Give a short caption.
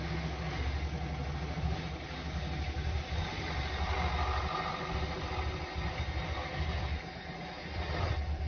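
Woodstar SD 16 electric scroll saw running.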